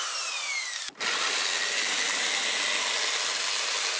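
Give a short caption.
Electric drill with a hole saw boring through plywood, its motor whine wavering up and down as the load changes, broken by several abrupt cuts.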